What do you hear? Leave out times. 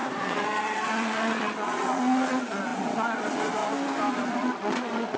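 Several autocross race cars' engines revving, their pitch rising and falling in short runs as the cars race round a dirt track.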